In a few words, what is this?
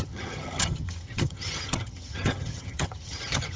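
footsteps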